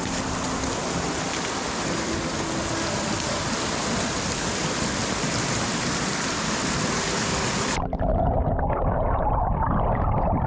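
Rushing water of a mountain stream, a steady hiss. About seven and a half seconds in it changes to a duller, deeper rush, which stops suddenly near the end.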